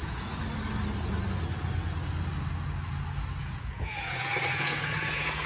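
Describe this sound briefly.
Radio-controlled toy construction machines running.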